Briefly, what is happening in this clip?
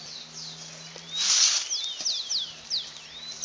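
Small birds chirping and calling throughout.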